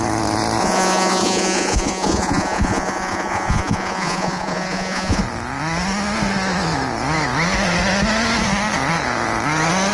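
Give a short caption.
Small nitro (glow-fuel) engine of a radio-controlled buggy, revving up and dropping back over and over as it is driven on dirt.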